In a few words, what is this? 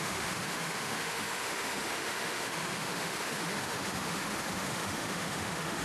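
running water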